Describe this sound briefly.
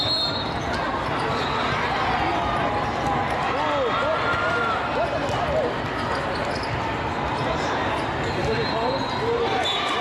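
Volleyball tournament in a large, echoing hall: a steady babble of many voices, with the sharp thuds of volleyballs being hit and bouncing across the courts and brief high squeaks now and then.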